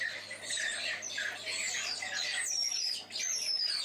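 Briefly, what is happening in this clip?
Mongooses giving many short, high-pitched squeaks and chirps, each falling in pitch, during a territorial fight between troops.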